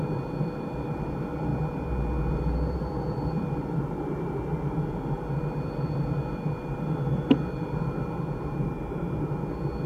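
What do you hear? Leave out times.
Steady rush of air over a glider's cockpit canopy in flight.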